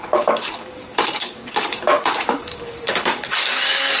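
Hand ratchet clicking in short irregular strokes with metal knocks as it works a rusted exhaust manifold nut loose on a Toyota 3B diesel engine. Near the end, a loud rasping burst lasting just under a second.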